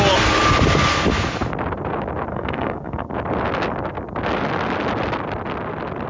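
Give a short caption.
Wind buffeting the microphone in gusts, with indistinct voices under it.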